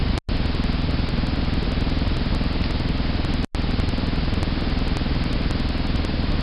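Steady low rumble and hiss from a trail camera's microphone, with nothing else standing out, cut by two brief total dropouts where short recordings are spliced together.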